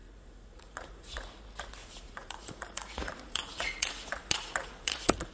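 A table tennis rally: the ball clicks off the rackets and the table in a quick back-and-forth. It starts about half a second in with the serve, the hits come faster and louder as the rally goes on, and they stop shortly before the end.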